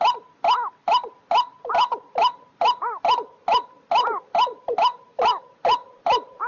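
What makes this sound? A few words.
water bird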